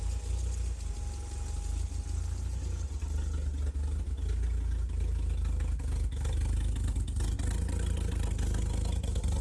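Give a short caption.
Mitsubishi Starion's turbocharged G54B 2.6-litre four-cylinder idling with an aftermarket 284H camshaft.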